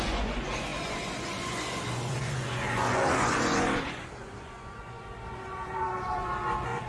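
A car passing by twice, each a rush of noise that swells and fades, the second about three seconds in, followed by steadier traffic noise with several held tones.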